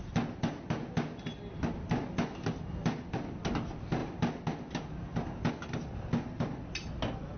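Two flat steel spatulas chopping and tossing shredded shawarma chicken on a large round steel pan: a quick, irregular clatter of metal striking metal, about three strikes a second, stopping near the end.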